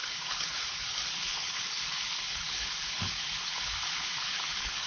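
Hot frying grease bubbling in a small stainless pot on a portable burner, a steady fine crackle and hiss like light rain. A soft thump comes about three seconds in.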